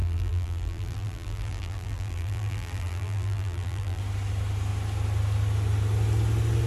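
BMW E39 M5's V8 engine and exhaust running as the car drives slowly past, a steady low drone that grows a little louder about four and a half seconds in.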